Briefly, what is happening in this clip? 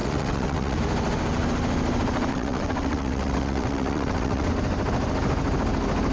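Small helicopter's rotor and engine running loud and steady, heard close up by the open cabin door as it lifts off and hover-taxis low over the tarmac.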